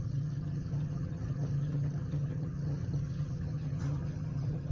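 Toyota Supra Mk4's 2JZ inline-six engine running loudly at a steady speed through its exhaust, with an even, unchanging note.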